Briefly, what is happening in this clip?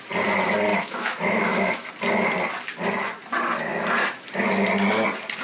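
Dogs growling in play while tugging on a toy.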